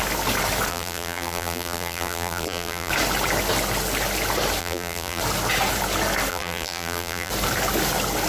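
Pot of soup simmering: faint bubbling with a few scattered pops and clicks.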